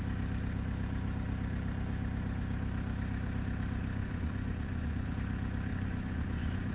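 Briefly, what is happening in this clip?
An engine idling steadily, with a few faint clicks scattered through it.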